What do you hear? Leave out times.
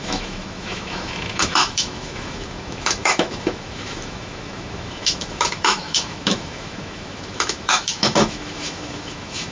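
Hand-squeezed staple gun firing staples through upholstery fabric into a plywood chair-seat base.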